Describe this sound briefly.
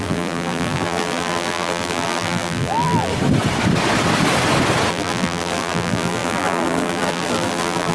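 Ocean surf washing onto the beach, swelling and easing.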